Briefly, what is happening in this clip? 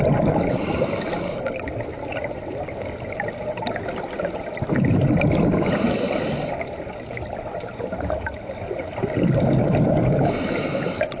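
Scuba diver breathing through a regulator underwater.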